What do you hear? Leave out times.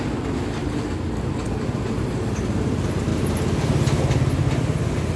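Street traffic.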